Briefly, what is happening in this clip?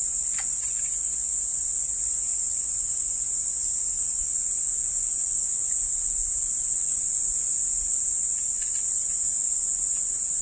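A chorus of crickets or similar insects, one steady high-pitched drone that does not let up.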